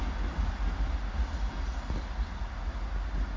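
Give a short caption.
SŽ 711 diesel multiple unit pulling away, its diesel engines running with a low rumble that slowly fades as it recedes.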